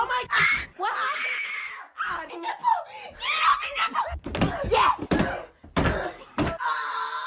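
Teenage boys screaming and yelling loudly, with several sharp thumps among the shouts.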